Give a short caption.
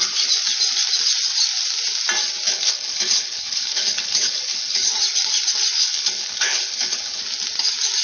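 Chopped garlic and spring onion whites sizzling steadily in hot oil in a kadhai over a high flame.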